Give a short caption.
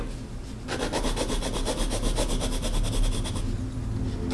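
Blue pencil shading on sketchbook paper: a faint, steady scratchy rubbing of the lead over the paper, with a couple of short pauses between runs of strokes.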